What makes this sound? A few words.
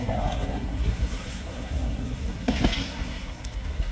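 background noise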